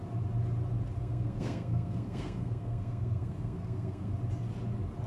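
Steady low mechanical hum, with a couple of short scraping sounds about one and a half seconds in as goat tripe is worked on a plastic cutting board.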